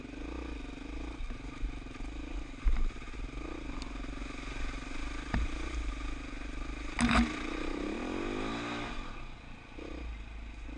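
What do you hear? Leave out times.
Dirt bike engine running and revving up and down while riding a rough trail, with a few sharp thumps and clatter.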